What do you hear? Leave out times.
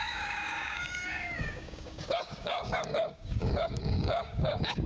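Stray dogs barking as they play-fight.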